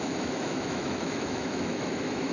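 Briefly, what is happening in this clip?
PKP Intercity passenger coaches rolling past along the platform, the wheels rumbling steadily on the rails.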